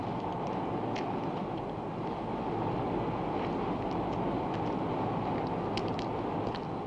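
Electric arc furnace running: a steady, dense roar with scattered sharp crackles.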